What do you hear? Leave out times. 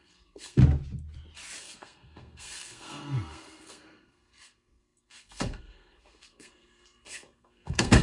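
Interior door being worked on its re-fixed hinge, with four thuds as it is moved and knocks against the frame.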